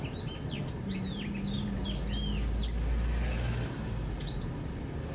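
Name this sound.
birds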